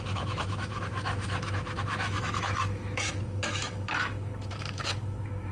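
Fat sizzling and crackling in a frying pan, fading out after about four seconds. Several sharp knocks and clatters of handling about three to five seconds in, over a steady low hum.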